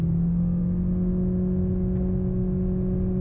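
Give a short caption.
Honda Clarity accelerating hard from a standstill on electric power alone in Sport mode, heard from the cabin.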